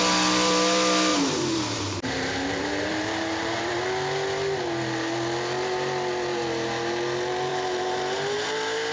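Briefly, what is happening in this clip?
Gas V8 pickup truck engines running at high revs under full load while pulling a sled, the pitch wavering up and down as they bog and recover.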